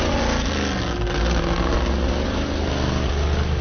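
Lifted mega truck's engine running hard at full throttle as its oversized tires spin and spray dirt, a steady loud drone under a rushing haze.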